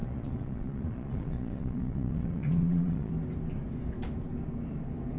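A piece of fried chicken being pulled apart by hand: soft wet squishing and tearing with scattered small clicks, over a low steady hum that swells around the middle.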